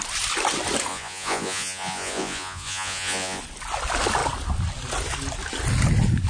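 Wet mud and shallow water sloshing and squelching irregularly, as someone moves and digs in a mangrove mud flat, with a low rumble swelling twice near the end.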